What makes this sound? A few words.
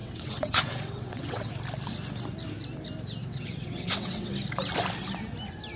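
water splash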